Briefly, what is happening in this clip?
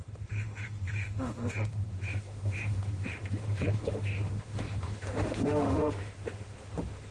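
Canada geese calling throughout: a steady run of short honks, with a few longer, louder honks, over a steady low hum and a couple of low thumps.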